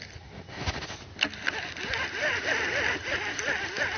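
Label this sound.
fishing reel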